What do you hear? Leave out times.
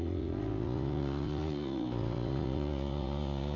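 Motocross bike engine accelerating away.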